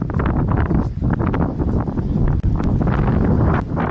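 Wind buffeting the microphone outdoors: a loud, uneven low rumble with irregular gusts.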